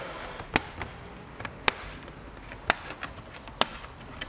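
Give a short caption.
Plastic snap clips of an HP 255 G5 laptop's top case popping loose as a plastic pry tool works along the seam: a dozen or more sharp clicks, irregularly spaced, with some scraping of the tool against the plastic in between.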